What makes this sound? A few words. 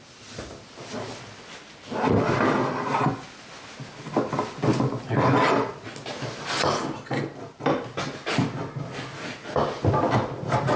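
metal parts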